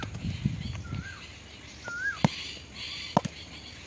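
A bird calling over and over, a short rising-and-falling note about once a second. Three sharp knocks, the loudest sounds, come at the very start, a little past halfway and near the end.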